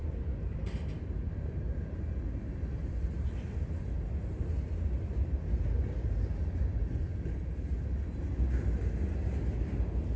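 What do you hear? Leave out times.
A freight train of BNSF covered hopper grain cars rolling past close by, a steady rumble of steel wheels on the rails.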